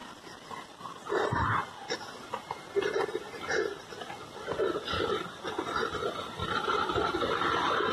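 A person's breath close to a phone's microphone, faint irregular puffs about every half second to a second, the strongest about one and a half seconds in. A steady noise grows louder near the end.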